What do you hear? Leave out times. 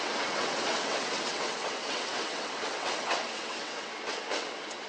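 Hankyu Kobe Line electric train pulling out of the platform and running past: a steady rush of wheels and motors that builds.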